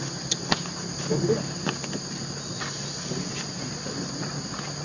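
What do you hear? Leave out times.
A steady, high-pitched chorus of insects, two shrill bands held without a break.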